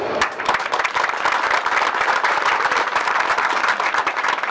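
Crowd applauding, many hands clapping together; it starts about half a second in, swells, and thins to a few scattered claps near the end.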